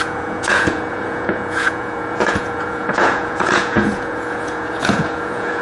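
Trading cards being handled and set down on a glass tabletop: a string of short, irregular light taps and clicks, about a dozen in all, over a faint steady hum.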